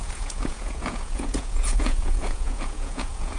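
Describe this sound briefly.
Close-miked biting and chewing of pressed edible chalk, with many small crackles and clicks throughout. The chalk is very soft and mushy and sticks to the teeth.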